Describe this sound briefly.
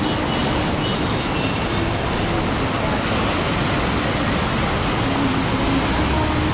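Floodwater rushing through a sluice gate and over its spillway: a loud, steady, unbroken rush of churning water.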